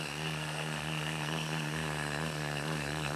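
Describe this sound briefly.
Ching Yee CY80 mini cultivator's 5 HP engine running steadily under load while its rotary tines till hard red laterite soil, the engine note wavering slightly as the tines bite.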